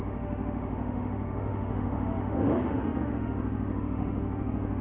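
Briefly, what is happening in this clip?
Aprilia Tuono V4 APRC's 65-degree V4 engine, through its stock exhaust, running at low revs as the bike rides slowly along the road.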